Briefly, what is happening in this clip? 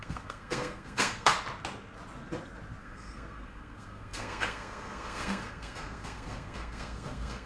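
Scattered clicks and knocks of objects being handled on a desk over low room tone.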